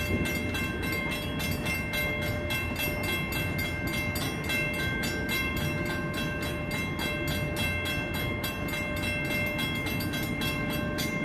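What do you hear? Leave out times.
Streamlined passenger cars of a long train rolling steadily past, wheels rumbling and clicking over the rail joints. A grade-crossing warning bell rings steadily over it.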